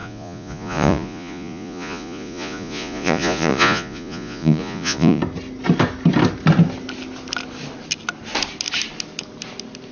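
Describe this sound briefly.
Household handling sounds as food containers are put back into a refrigerator: a door opening and closing, and scattered knocks and clicks of bottles and jars being set onto the fridge door shelves.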